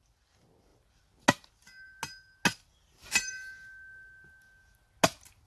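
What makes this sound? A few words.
cleaver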